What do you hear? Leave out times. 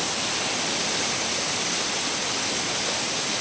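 Steady rush of white water from a mountain creek and waterfall tumbling over rocks.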